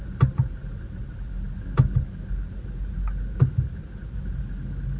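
Drive-mode button on a 2024 Hyundai Sonata's centre console pressed three times, each press a quick double click, about a second and a half apart, cycling the car through its drive modes. A low steady hum runs underneath.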